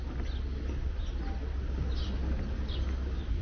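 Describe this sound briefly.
Outdoor ambience: a steady low rumble throughout, with small birds chirping briefly and repeatedly over it.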